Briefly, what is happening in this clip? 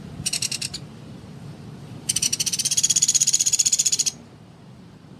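Sunda pygmy woodpecker (pelatuk beras) calling in rapid, high-pitched rattling trills.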